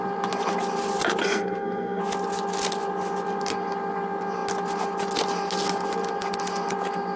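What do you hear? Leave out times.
Paper planner stickers being handled, peeled and pressed down by hand.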